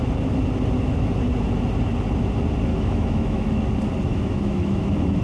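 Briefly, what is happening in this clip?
Diesel city route bus of type PKG-RA274KAN heard from inside while driving: the engine and drivetrain drone steadily, their pitch and loudness shifting as the bus speeds up and eases off, with a few light rattles and clicks.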